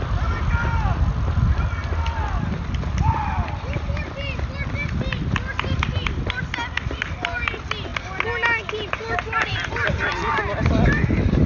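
Low rumble of wind and movement on a microphone travelling alongside runners on a track, with quick, fairly regular clicks of footfalls in the middle and short high chirps over it.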